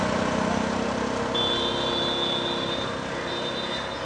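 Street traffic: a motor vehicle engine running steadily. A steady high-pitched whine joins about one and a half seconds in.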